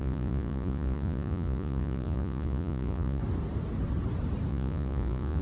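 Steady low rumble of distant road traffic, with a few faint high ticks around the middle.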